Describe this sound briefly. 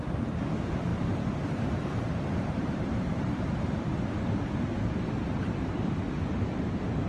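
River water rushing steadily over a low dam, a constant deep roar of churning whitewater.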